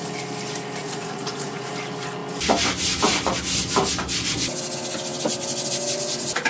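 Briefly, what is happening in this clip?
Long-handled stiff-bristle floor brush scrubbing a wet, soapy tiled floor in repeated back-and-forth strokes.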